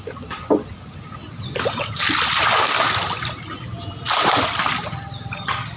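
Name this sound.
water splashing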